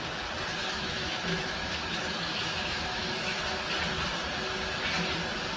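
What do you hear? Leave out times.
Water running from a faucet into a stainless-steel sink as hands are washed under the stream, steady throughout, with a few brief louder moments.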